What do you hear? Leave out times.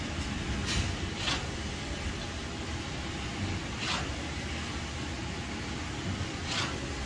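A machine engine running steadily.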